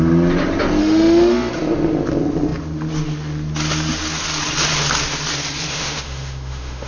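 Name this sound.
car engine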